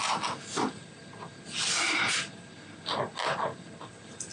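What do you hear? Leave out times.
White paint-marker nib scratching across mixed-media paper in short strokes.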